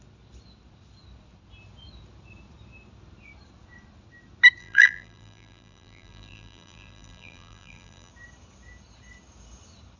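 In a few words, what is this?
bulbul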